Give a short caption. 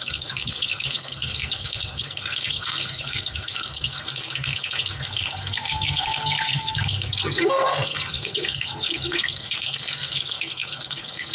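A slab of paneer frying in hot mustard oil in a metal kadhai, the oil sizzling and crackling steadily.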